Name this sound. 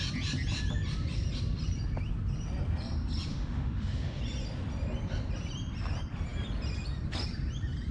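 birds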